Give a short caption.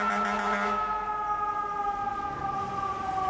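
Federal Signal EQ2B electromechanical siren on a fire truck, sounding wail.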